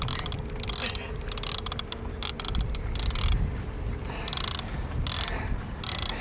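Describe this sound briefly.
A heavy 50-wide conventional fishing reel ratcheting and whirring in irregular spurts, its gears and drag working under the pull of a hooked bull shark.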